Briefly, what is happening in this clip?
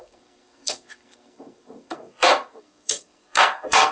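Small metal magnetic balls clicking sharply together as blocks of them are snapped into place, many separate clicks.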